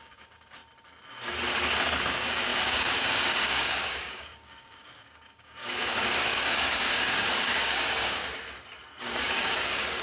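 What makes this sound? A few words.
quilting machine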